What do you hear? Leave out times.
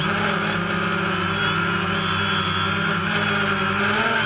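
DJI Phantom quadcopter's rotors buzzing steadily, the pitch wavering a little as the drone flies.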